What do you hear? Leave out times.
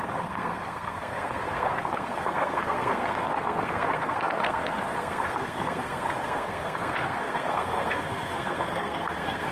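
Road and traffic noise from a vehicle on the move.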